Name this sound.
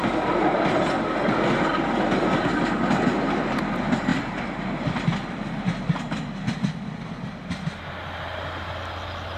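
diesel train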